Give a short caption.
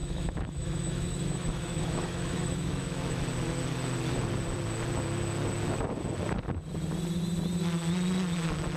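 Quadcopter's electric motors and propellers buzzing in flight, heard up close from the onboard camera.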